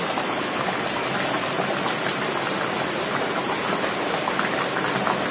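Shukto, a Bengali mixed-vegetable curry, simmering in an aluminium pot: a steady bubbling hiss with faint pops here and there.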